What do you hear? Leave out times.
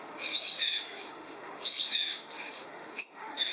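Birds chirping and squawking without pause.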